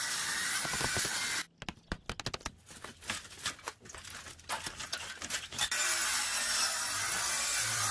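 Diamond-blade saw grinding through stucco. About 1.5 s in it gives way to a few seconds of scattered knocks and clatter as a window insert frame is pulled loose, and the saw cuts again from about six seconds in.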